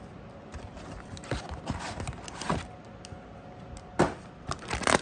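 Hands handling Magic: The Gathering cards and a cardboard collector booster box: scattered light taps and clicks, with a cluster of sharper knocks near the end.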